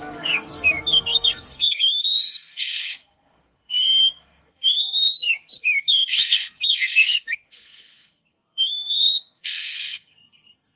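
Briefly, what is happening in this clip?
A chorus of birds calling: quick rising and falling chirps and whistles, many overlapping.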